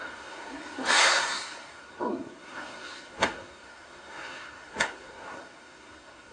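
A man's exasperated breathing as he shifts in bed, with a loud, long breath out about a second in and a few short, sharp knocks or thumps after it.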